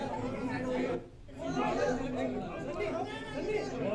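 Indistinct chatter of a crowd of people talking over one another, with a brief lull about a second in.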